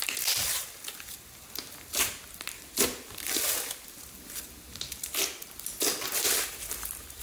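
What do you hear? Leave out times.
Thick glittery slime with foam beads being squeezed, stretched and poked by hand: irregular sticky pops and clicks.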